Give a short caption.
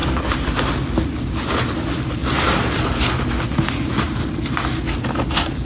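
Hands crumbling and sifting chunks of dried paste in a metal tray: faint gritty crunching and rustling, with scattered small sharp cracks as lumps break.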